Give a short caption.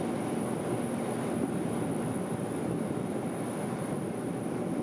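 Airbus A340-600's four Rolls-Royce Trent 500 jet engines at takeoff power, a loud, steady jet noise as the airliner rolls down the runway, lifts off and climbs away.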